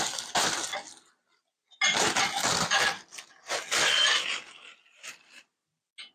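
Thick clear plastic wrapping crinkling and crackling in about four loud bursts as it is pulled off a treadmill.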